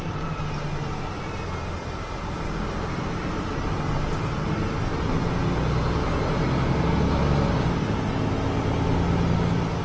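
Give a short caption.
Mercedes-Benz Citaro C2 city bus under way: the engine runs steadily, with a whine that rises and falls in pitch several times as the bus speeds up and slows down.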